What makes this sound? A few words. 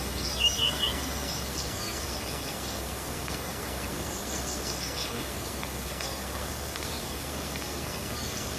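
songbird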